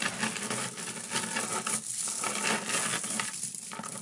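Thousands of Zen Magnets neodymium ball magnets clicking, crackling and grinding against each other as a large magnet-ball structure is crushed by hand. It makes a dense, continuous rattle that is loudest at the first collapse.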